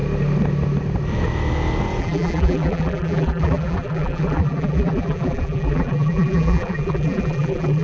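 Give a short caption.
Suzuki SV650S's V-twin engine running while the motorcycle is ridden, with steady wind rush over the microphone. The engine note shifts in pitch a few times.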